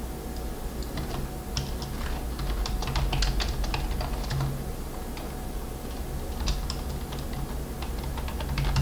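Computer keyboard being typed on in two bursts of keystrokes, the first starting about one and a half seconds in and the second about six and a half seconds in, over a low steady hum.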